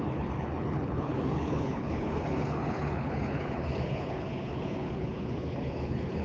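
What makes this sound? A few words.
truck engine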